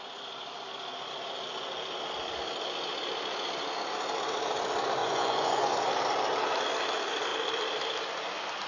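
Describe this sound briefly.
Model railway diesel locomotive and train running along the track: a steady rolling rumble with light clicks.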